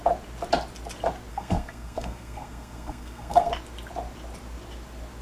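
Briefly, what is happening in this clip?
Close-up eating sounds: a person biting and chewing a crispy fried vegetable egg roll, with irregular crunches between quieter chewing.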